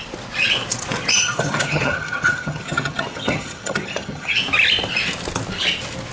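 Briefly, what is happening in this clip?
Pet cockatiels and a budgie making short, scattered chirps and squeaks.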